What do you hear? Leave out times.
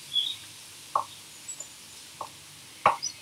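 A few faint, sharp metal clicks as a folding bicycle pedal is turned by hand into the crank arm's threads.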